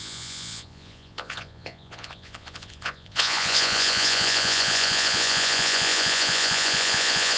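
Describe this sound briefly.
Cordless drill cranking the single-cylinder engine of a 1950s Toro Sportlawn power reel mower, the engine catching and firing now and then as it is spun.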